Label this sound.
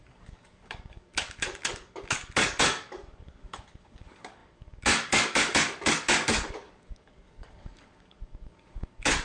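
training pistol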